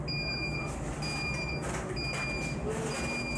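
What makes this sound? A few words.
heat press timer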